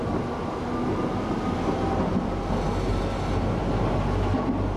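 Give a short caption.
Tram running, heard from inside the car: a steady rumble of wheels on rails with an electric motor whine.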